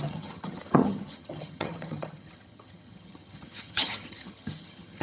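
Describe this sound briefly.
Irregular knocks and clatters.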